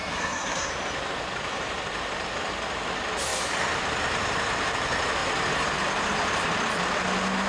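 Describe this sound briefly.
A first-generation diesel multiple unit running in with its underfloor diesel engines and wheels rumbling on the track.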